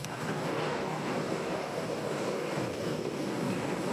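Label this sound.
blowtorch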